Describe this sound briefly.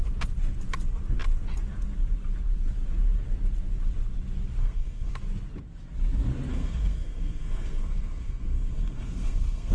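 2019 Suzuki Jimny's 1.5-litre petrol four-cylinder engine running at low revs, heard from inside the cabin as it crawls over rocky off-road ground in four-wheel drive, with scattered knocks and rattles over the rocks.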